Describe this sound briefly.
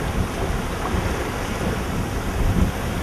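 Low, uneven rumble of wind buffeting the microphone, swelling and easing irregularly.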